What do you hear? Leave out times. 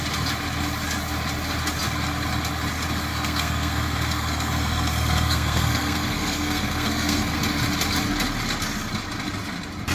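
Tractor diesel engine running steadily while powering a front-mounted reaper binder cutting and binding wheat.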